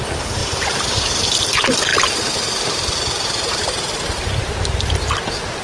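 A paddle working the water beside a canoe, with faint trickling and sloshing. About one and a half seconds in there is one sharp knock, the loudest sound.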